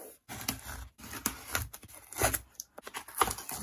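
A small cardboard parcel box being handled and opened: irregular tearing, scraping and knocking of cardboard and tape, with the crinkle of bubble wrap inside.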